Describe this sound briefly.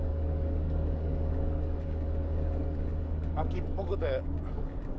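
Nissan Skyline GT-R (R33)'s twin-turbo RB26 straight-six running steadily on the road, heard from inside the cabin as a low drone, its exhaust made gentler by an inner silencer.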